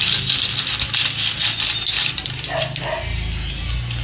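Light, irregular clicking and rattling with a little crinkling, as dry seasonings are handled and dropped into the pot.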